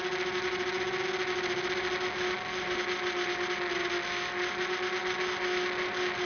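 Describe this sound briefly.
QAV250 quadcopter's four Sunnysky 2300KV brushless motors spinning 5x4 propellers, heard from the onboard camera as a loud, steady buzzing hum.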